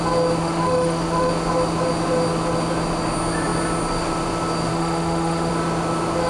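Haas Minimill 2 CNC spindle driving an end mill through aluminum under flood coolant: a steady machining whine with several fixed tones over a coolant hiss. One tone pulses about twice a second at the start, holds steady in the middle and pulses again near the end as the adaptive-clearing toolpath moves in and out of the cut.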